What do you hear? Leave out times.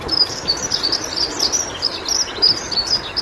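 A small songbird twittering.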